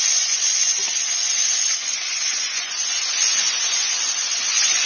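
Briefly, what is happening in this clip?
Chopped tomatoes sizzling in hot mustard oil and spice paste in a kadai, stirred with a spatula.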